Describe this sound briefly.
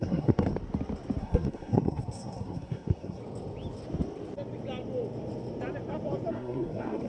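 Outdoor field sound.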